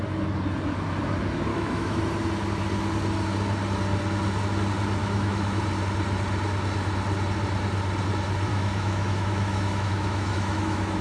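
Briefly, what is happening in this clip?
Komatsu PC200 hydraulic excavator's diesel engine running steadily. A hum from the working hydraulics rises over it for two long stretches as the arm and bucket dig mud.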